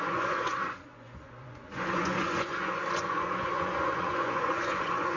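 Stick blender running in a bowl of cold process soap batter, a churning whir with motor hum. It runs for about a second and a half, stops for about a second, then runs again.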